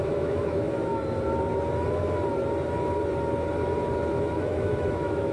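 JCB 3DX Super backhoe loader's diesel engine running steadily, with a high steady whine that wavers slightly in pitch, as the loader arm moves a heavy log.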